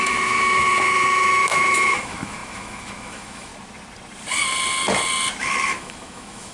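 Burette drive motor of a Metrohm 716 DMS Titrino dosing sodium hydroxide titrant during an automated acid-base titration. A steady whine cuts off about 2 seconds in, then a shorter run follows about 4 to 6 seconds in with a click in the middle: the titrant is being added in increments.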